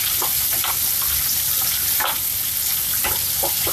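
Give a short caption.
Chopped onion, garlic and tomato sizzling in hot mustard oil in a frying pan, a steady hiss, with a spatula scraping and knocking against the pan every so often as it is stirred. The tomatoes are frying in the tadka until they go soft.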